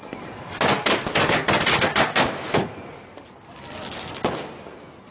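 A string of firecrackers going off: a rapid, uneven run of sharp cracks lasting about two seconds, starting about half a second in, then one more crack about a second and a half later.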